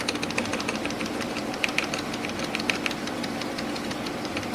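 Computer keyboard keys tapped over and over, a quick run of clicks at first and then scattered single presses, as keys are pressed at boot to get into the BIOS setup. A steady low hum runs underneath.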